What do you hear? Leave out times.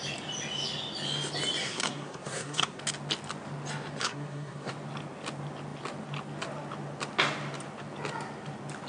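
Close-up eating sounds: chewing and biting into papaya salad with raw shrimp and crisp vegetables, with many small crunches and clicks scattered throughout.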